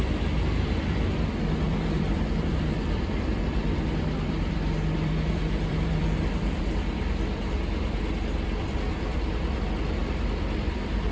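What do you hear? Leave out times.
Scania DC9 five-cylinder diesel of a Scania K230UB bus running, heard from inside the passenger cabin as a steady, low rumble.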